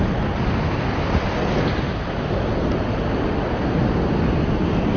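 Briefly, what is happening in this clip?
Whitewater rapids rushing around a kayak as it runs through them, a dense steady roar with water and wind buffeting the microphone.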